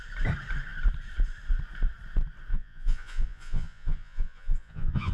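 Running footsteps on a concrete floor, thudding about three times a second, with gear rattling along with the strides.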